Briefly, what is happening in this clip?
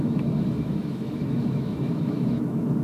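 Steady road and tyre rumble heard inside the cabin of a moving Renault ZOE electric car, with no engine noise.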